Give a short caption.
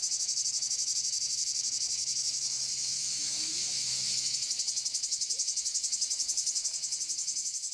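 A loud, steady, high-pitched insect chorus with a fast pulsing trill.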